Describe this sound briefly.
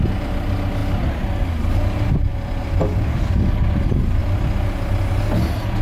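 Caterpillar 420F backhoe loader's diesel engine running steadily, with a few short knocks.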